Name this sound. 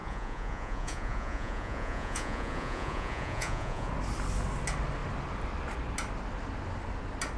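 pedestrian crossing signal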